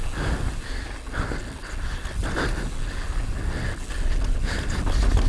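Wind rumbling on the action camera's microphone and tyres running over dirt as a mountain bike descends a trail at speed, the rumble growing heavier in the second half. Over it the rider breathes hard in a steady rhythm.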